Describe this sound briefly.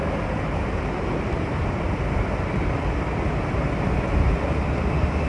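Steady rumbling background noise.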